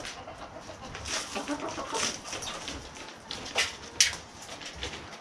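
Hens clucking softly while scratching and pecking in fresh pellet bedding, with scattered clicks and rustles and a couple of sharper clicks about three and a half seconds in.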